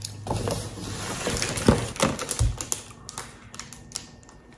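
Crinkling and rustling of a plastic snack bag and paper being handled: a quick run of small crackles and clicks, busiest in the first three seconds, then fainter.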